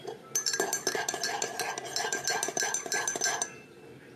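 A teaspoon stirring coffee in a glass mug, clinking rapidly against the glass for about three seconds, with a few knocks just before and a stop near the end.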